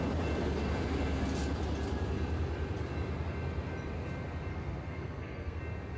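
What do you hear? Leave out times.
Amtrak California bilevel passenger train passing.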